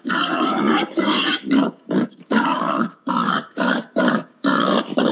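Wild boar grunting in a rapid run of short, harsh grunts, two or three a second: a boar's mating call, as played to lure boar.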